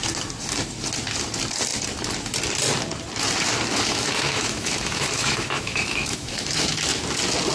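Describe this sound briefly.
Thin plastic packaging bag crinkling as it is cut open with scissors and shaken out, with small plastic drip-irrigation fittings tumbling onto a hard tabletop.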